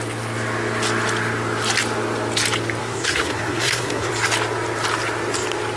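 Hiking boots stepping on wet, muddy grass: a string of irregular soft steps and crunches, over a steady low hum.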